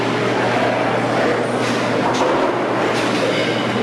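Steady, loud background noise with a low hum and a few faint clicks.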